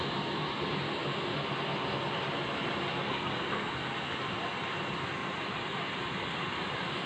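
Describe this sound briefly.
An old stationary engine and the flat-belt-driven band sawmill it powers, running steadily.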